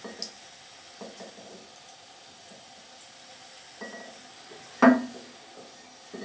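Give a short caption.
A 24V ultrasonic mist maker's vibrating disc fizzing and sizzling in a mug of water as it atomises it into cool mist.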